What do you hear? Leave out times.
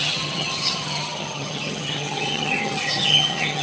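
Birds chirping: short, high chirps repeated at irregular intervals, over steady background noise.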